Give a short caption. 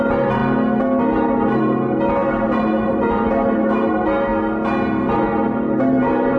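Four church bells swinging in full peal, tuned to a Westminster chord, the largest a 1906 Causard bell in C-sharp.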